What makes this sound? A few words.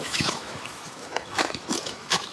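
handling noise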